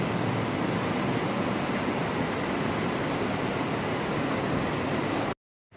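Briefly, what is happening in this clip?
Steady, even rushing background noise with no distinct events.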